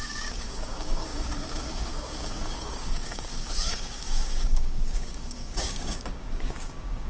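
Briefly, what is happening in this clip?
Traxxas TRX-4M micro RC crawler running over rock: its small brushless motor and geared drivetrain whine, with the pitch shifting as the throttle changes, while the tyres and chassis scrape and knock on the rocks.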